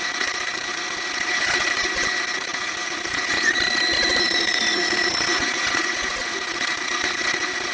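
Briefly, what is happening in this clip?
Combine harvester running while cutting corn, heard from inside the cab: a steady mechanical hum with several high, steady whines.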